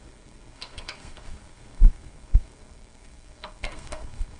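Scattered light clicks and three dull knocks from a jack-operated shop press and the turbo housing on its bed, as the housing is shifted under the ram while a wastegate bushing is pressed in.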